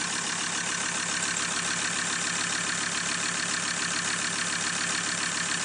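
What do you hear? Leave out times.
2014 Mazda BT-50's 3.2-litre five-cylinder turbo diesel idling steadily.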